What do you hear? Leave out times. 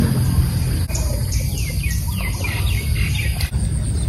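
Outdoor rural ambience.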